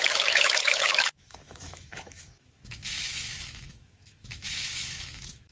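Loose glitter and sequins poured into an acrylic shaker frame. A loud hissing pour from a plastic squeeze bottle stops suddenly about a second in, then comes a run of shorter, softer rustling pours as sequins are tipped in off a wooden spatula.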